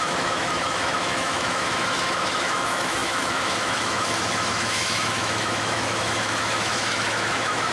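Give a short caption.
Diesel-electric freight locomotives running: a steady, loud engine drone with several held high tones over it.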